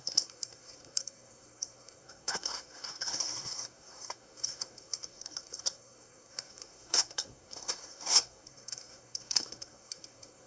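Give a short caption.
Utility knife slitting packing tape on a cardboard box, with irregular scratching, clicks and taps as the box is handled and turned.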